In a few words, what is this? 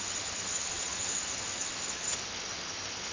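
test tone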